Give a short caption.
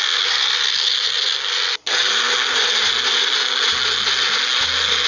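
Magic Bullet personal blender chopping mushrooms and garlic. A few clicks come as the cup is pressed onto the base.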